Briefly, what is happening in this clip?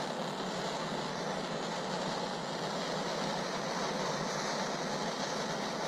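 Handheld gas torch burning with a steady hiss while its flame heats a steel wire speaker grill, scorching the grill's paint.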